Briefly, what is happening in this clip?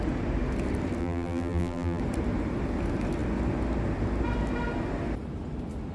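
Steady low rumble of street traffic.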